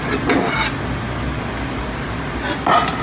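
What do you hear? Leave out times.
Scattered metallic clinks and clatters as the hinged sheet-metal panels and wire rack of a Sterno folding stove are handled. A few sharper knocks stand out.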